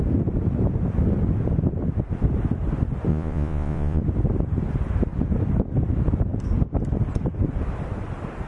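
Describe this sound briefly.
Wind buffeting an outdoor microphone in gusts.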